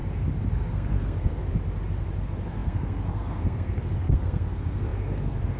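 Distant biplane's piston engine droning steadily as it flies past, under a steady high trill of crickets, with one short knock about four seconds in.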